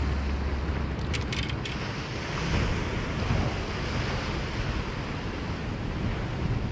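Sea surf breaking and washing on a rocky shore, with wind buffeting the microphone; a few short clicks about a second in.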